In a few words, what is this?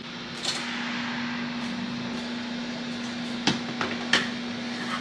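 oven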